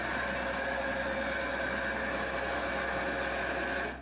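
Rotary carpet-cleaning machine with a vacuum hose running: a loud, steady whine over a hiss that cuts off suddenly about four seconds in.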